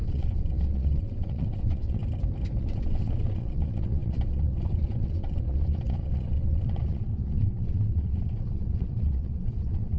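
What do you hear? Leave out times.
Car engine and tyre rumble heard from inside the cabin while driving steadily along a narrow rough road, a constant low drone with no breaks.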